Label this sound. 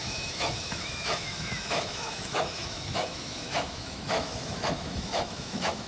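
steam locomotive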